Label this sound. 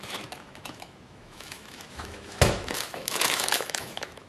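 plastic bag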